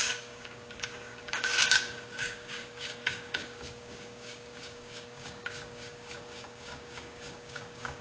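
A metal jam nut being threaded by hand onto an AR-15 upper receiver for a free-float forearm. Metal scrapes on metal a few times in the first two seconds, then it ticks lightly at about four ticks a second as the nut spins down the threads.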